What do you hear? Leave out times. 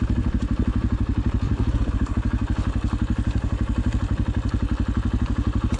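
Single-cylinder four-stroke dirt bike engine running at a low, steady speed on a trail ride, with a few small clicks and knocks.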